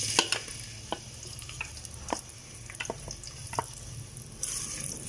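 Cumin seeds frying in hot oil, with scattered sharp pops over a faint sizzle. Sliced onion goes into the oil, and a stronger sizzle starts about four and a half seconds in.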